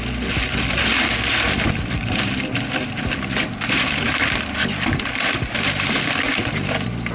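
Thin plastic carrier bag rustling and crinkling in irregular bursts as it is handled, with one sharp click about four and a half seconds in.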